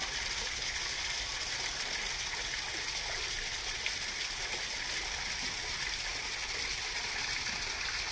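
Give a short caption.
Steady rush of running water, even and unbroken, with no distinct splashes standing out.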